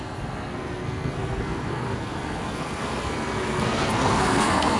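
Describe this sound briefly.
Road traffic: cars driving past on the road.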